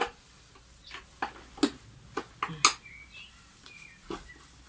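A screwdriver clicking and knocking against screws and the plastic housing of an ETA Neptun vacuum cleaner: about eight sharp, irregular clicks, the loudest just before three seconds in. Two faint short high chirps come around three and four seconds in.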